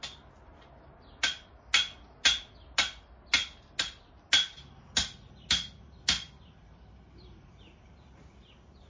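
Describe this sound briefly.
A hammer striking a metal garden stake, driving it into the bed's soil.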